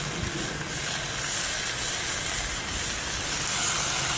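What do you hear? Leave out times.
Steak sizzling loudly in a hot frying pan over a burning birch log.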